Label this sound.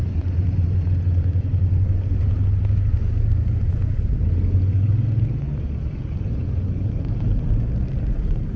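road traffic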